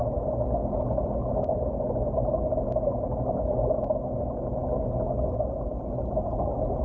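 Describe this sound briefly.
Steady, muffled hum and water noise of an aquarium touch tank, heard underwater through a GoPro's waterproof housing, with a steady low tone running through it.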